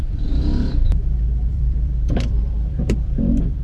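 Box truck's engine running slowly close by, a steady low rumble, with a few sharp clicks over it.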